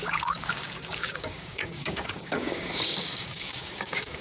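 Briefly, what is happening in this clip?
A hooked fish splashing at the surface as it is scooped into a landing net, with sharp splashes and water dripping off the net as it is lifted out.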